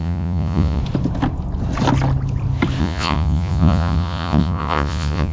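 A hooked fish splashing at the surface beside a kayak as it is reeled in, in several short sharp splashes, the loudest near the end, over a steady low hum.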